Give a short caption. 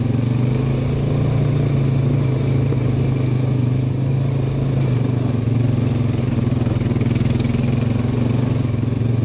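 Honda Rancher 420 ATV's single-cylinder engine running steadily as it is ridden up a dirt trail, a loud, even drone heard from the rider's seat.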